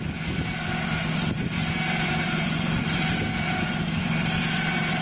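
Small engine on a tower trailer's winch drive running at a steady pitch as the winch lowers an aluminium lattice tower.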